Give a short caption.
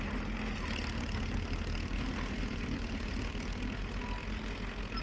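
Diesel engines of a Caterpillar 312C tracked excavator and a small bulldozer running steadily as they work soil, with scattered short knocks and clanks.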